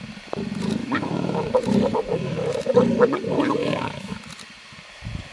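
A pair of leopards growling harshly in rough, pulsing bursts during mating. The sound swells about half a second in and fades away just before four and a half seconds in.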